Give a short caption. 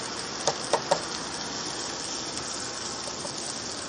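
T-bone steak sizzling on a hot electric contact grill, a steady hiss.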